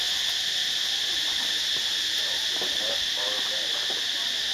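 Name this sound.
insects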